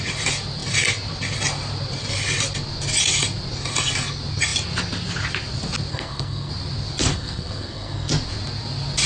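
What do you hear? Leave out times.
Small steel trowel scraping across a wet cement floor screed in many short, irregular strokes, smoothing and polishing the surface after dry cement has been dusted onto it.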